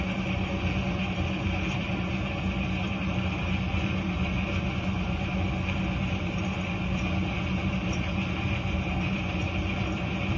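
Steady rumble of an Amtrak passenger train, with a constant low hum running through it.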